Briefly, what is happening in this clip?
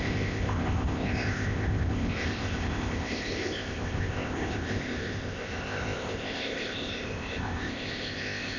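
Double-stack intermodal well cars rolling past close by: a steady loud rumble and rattle of steel wheels on the rails. A thin, high wheel squeal comes and goes.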